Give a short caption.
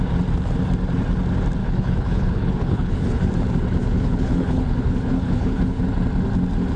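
Motorcycle engines idling steadily at close range.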